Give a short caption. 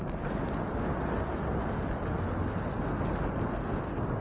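Steady low rushing and rumbling of wind buffeting the microphone on a moving bicycle, mixed with road noise.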